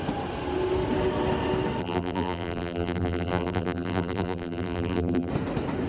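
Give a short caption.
Electric commuter train running past close by over a steady rumble of wheels on rail.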